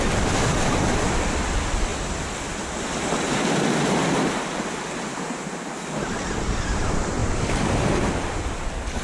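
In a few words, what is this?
waves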